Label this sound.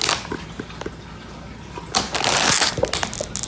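plastic bag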